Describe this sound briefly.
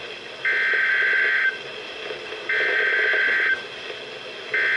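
NOAA Weather Radio alert data heard through weather radio speakers: three short screechy SAME data bursts.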